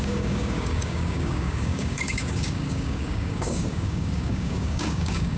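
Small steel parts clinking as a bendix lock sleeve is fitted onto the shaft and pinion of an auto-rickshaw starter motor's bendix drive. A quick cluster of light metallic clicks comes about two seconds in and a few single clicks follow later, over a steady low background rumble.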